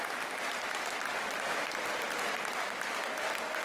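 Stadium crowd noise: a steady din from thousands of fans, with many sharp claps scattered through it and faint distant shouts.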